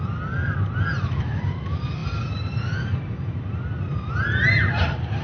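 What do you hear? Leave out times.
Brushless motors and propellers of a 3-inch FPV drone whining, the pitch sweeping up and down again and again as the throttle is punched and cut, over a steady low rumble.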